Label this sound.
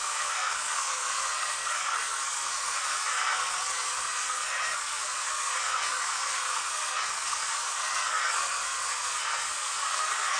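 paint sprayer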